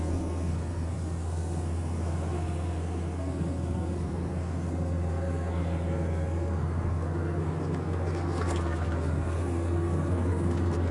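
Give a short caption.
A boat's engine running steadily across the water, a low even drone.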